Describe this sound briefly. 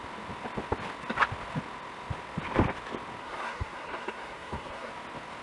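Pillows being handled and dropped onto a bed.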